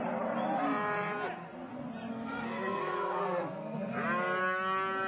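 Several cattle mooing, long calls overlapping and following one another.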